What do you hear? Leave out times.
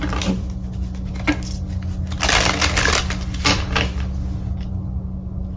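Quick clicks and taps of small objects being handled close to the microphone.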